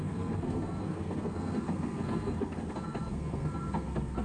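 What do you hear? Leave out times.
Heavy mining machine's diesel engine running, growing louder.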